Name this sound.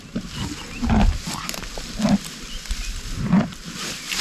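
rhinoceros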